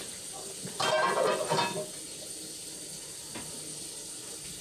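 A person's short, loud cry lasting about a second, beginning about a second in, then a steady faint hiss.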